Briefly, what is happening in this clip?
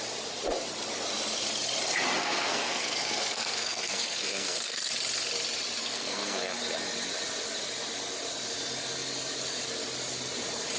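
A vehicle engine idling steadily.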